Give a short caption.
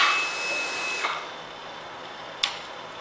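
Harley-Davidson Street Glide Special switched on before starting: a flurry of sharp clicks.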